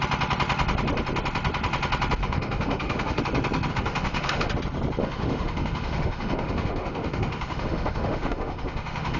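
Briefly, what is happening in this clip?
HF120W water well drilling rig with its diesel engine running: a loud, rapid, unbroken clatter of knocks.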